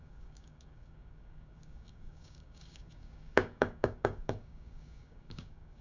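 Hands handling trading cards and their packaging on a tabletop: scattered light clicks, then a quick run of about five sharp knocks about three and a half seconds in.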